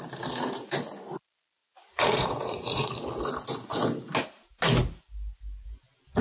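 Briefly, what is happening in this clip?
Blocks of small magnetic balls being handled: a string of sharp clicks and snaps as blocks are set against each other, with several longer scrapes of a thin plastic sheet sliding between the blocks.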